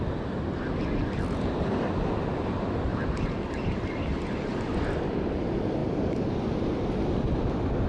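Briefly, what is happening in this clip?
Gulf surf washing onto a sand beach in slow swells, with wind buffeting the microphone.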